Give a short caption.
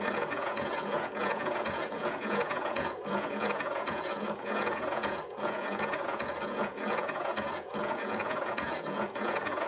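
Homopolar motor's brass axle with disc-magnet wheels running round two concentric metal rings, a continuous rattling scrape of metal on metal with many small clicks.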